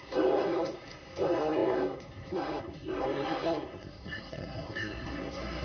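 Amtrak Acela Express trainset's horn sounding four blasts, long, long, short, long: the standard grade-crossing signal. The train's rumble and wheel noise then build as it runs past close by.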